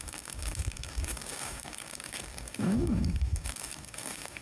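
Paper wrapper crinkling and the crust of an empanada crackling as it is torn apart by hand, in many small crackles. A short rising-and-falling voice sound about three seconds in.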